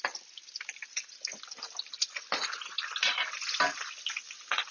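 Beef short ribs sizzling and crackling in melted butter in a cast iron pan, being basted on low heat, with a basting spoon scraping and clinking against the pan; one sharp clink about three seconds in.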